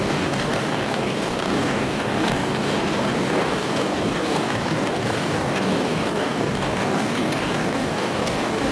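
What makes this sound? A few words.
aircraft engine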